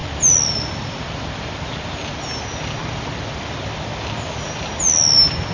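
Ducklings peeping: short, high calls that slide downward in pitch, two louder ones about half a second in and near the end, with fainter ones in between, over a faint steady low background hum.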